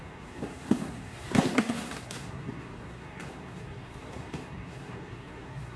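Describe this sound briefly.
A cardboard box being handled and opened: scattered taps and rubbing.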